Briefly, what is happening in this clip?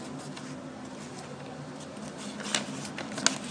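Paper rustling as a folded instruction leaflet is opened out and unfolded by hand.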